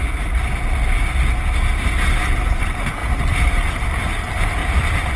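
Wind rushing and buffeting on the microphone of a land yacht under sail: a steady noise with a strong low rumble.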